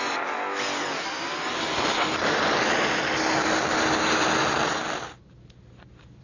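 Ridgid wet/dry shop vacuum running with a steady whine, sucking up drilling debris from freshly drilled holes in a truck roof, then switched off abruptly about four and a half seconds in.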